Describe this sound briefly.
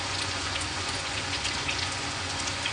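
Lachha pakoras of sliced onion in gram-flour batter frying in hot ghee, a steady sizzle with small crackles that grows a little as more batter goes in by hand.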